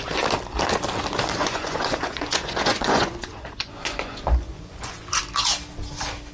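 Irregular crunching of potato chips being bitten and chewed, mixed with the crinkle of a foil chip bag being handled; the crunches come thick at first and thin out in the second half.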